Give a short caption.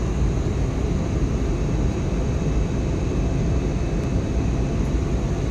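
Steady airliner cabin noise on descent: jet engine and airflow rumble, heaviest in the low end, with a faint high whine held steady over it.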